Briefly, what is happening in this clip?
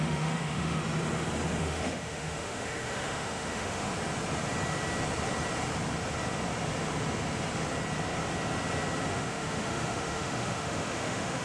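2008 Ford F-450 ambulance idling.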